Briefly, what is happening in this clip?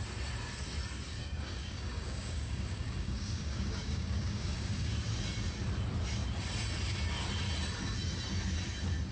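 Freight train's covered hopper cars rolling past with a steady low rumble of wheels on rail, and high-pitched wheel squeal on the curve that comes and goes.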